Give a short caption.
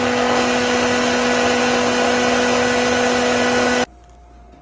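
Hand-held stick blender (mixer) running steadily while it purees cucumber with cooled tea, with a strong low motor hum.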